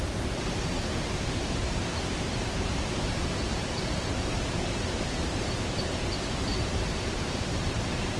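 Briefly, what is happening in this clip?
Steady, even rush of flowing water with no breaks, with faint high chirps now and then.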